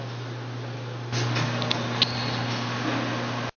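Steady low hum and background noise in a large gym. The noise steps up about a second in, with a couple of faint clinks, and drops out briefly just before the end.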